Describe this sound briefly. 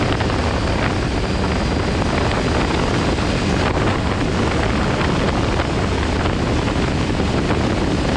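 Kawasaki Z900RS Cafe's inline-four engine running at road speed under heavy wind rush over the microphone.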